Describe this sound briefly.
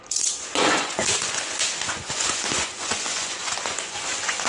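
Plastic bubble wrap crinkling and rustling as it is handled and pulled out of a cardboard box.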